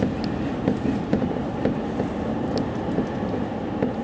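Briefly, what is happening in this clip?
Electric commuter train running at speed, heard from inside the front car: a steady rumble of wheels on rail with scattered clicks and knocks.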